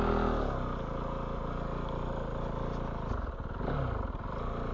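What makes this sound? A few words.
motorcycle engine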